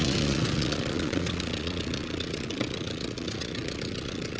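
Avro Anson's twin radial piston engines running at low power with a fast, slightly uneven beat; a steady engine tone fades out in the first second.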